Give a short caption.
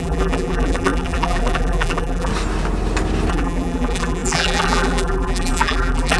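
Small clicks and taps of hands handling and tightening a switch-panel mount.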